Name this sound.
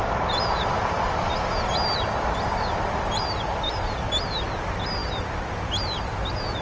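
traffic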